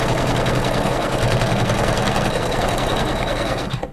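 Embroidery machine stitching steadily at speed, running the tack-down stitch that fastens an appliqué fabric piece to the hooped background. It stops near the end.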